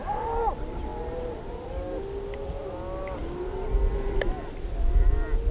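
A herd of cattle lowing, many drawn-out, arching calls overlapping one another in an unusual chorus that the angler finds surprising from cows. Two sharp clicks, about two seconds apart, and a low rumble sit under the calls.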